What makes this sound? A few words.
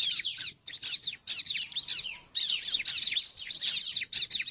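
prinia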